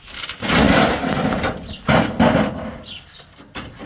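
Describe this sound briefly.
Hollow concrete blocks being unloaded from a pickup truck's bed.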